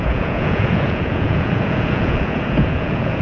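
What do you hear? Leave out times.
Churning, splashing seawater as a humpback whale lunges up through the surface right beside the kayak, with wind buffeting the microphone.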